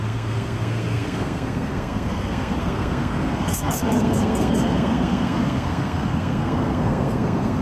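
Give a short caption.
A motor vehicle passing.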